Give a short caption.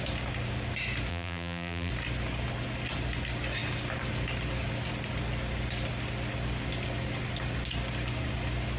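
Salmon croquettes frying in hot oil in a skillet: a steady sizzle with scattered small pops and crackles, over a low steady hum.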